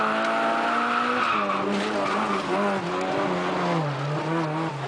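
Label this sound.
car engine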